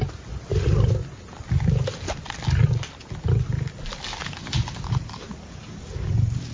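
African lions growling over a kill in short, low rumbles, roughly one a second, with a few sharp crunching clicks of feeding between them.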